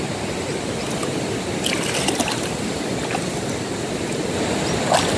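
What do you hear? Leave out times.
Steady rush of a shallow river's flowing water.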